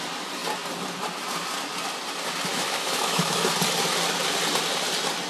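Lionel O gauge toy trains running on three-rail tinplate track: a steady rolling noise with a low hum, getting a little louder partway through and fading out quickly at the end.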